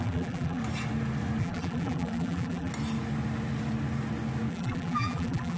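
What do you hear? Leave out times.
A spatula stirring and scraping a shredded vegetable filling frying in a nonstick pan.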